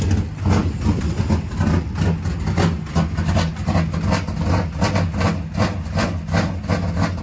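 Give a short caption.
Late model race car's V8 engine running with an uneven, pulsing beat.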